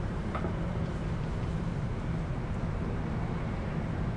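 Steady low mechanical drone of a running motor.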